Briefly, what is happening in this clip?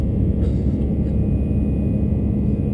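Steady cabin roar of an Airbus A321's CFM56 turbofan engines during the climb after takeoff, heard from a seat over the wing.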